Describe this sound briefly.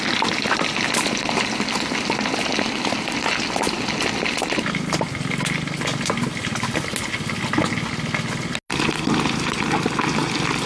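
Whole fish and duck eggs frying in a large wok of foaming oil.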